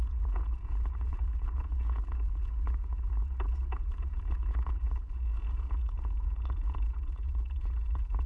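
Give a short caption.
Wind buffeting the microphone of a camera riding along on a mountain bike, a loud steady low rumble, with frequent small knocks and rattles as the bike rolls over the bumpy dirt trail.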